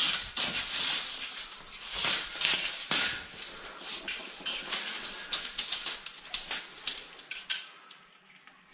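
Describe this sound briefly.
Coiled steel drain-snake cable for an Electric Eel Model C clinking and rattling as it is handled and dragged across a concrete floor.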